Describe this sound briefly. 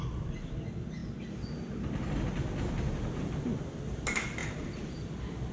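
Steady low background rumble of a city street.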